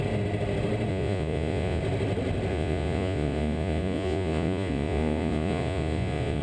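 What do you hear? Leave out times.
Sport motorcycle's engine running at low revs while the bike rolls slowly.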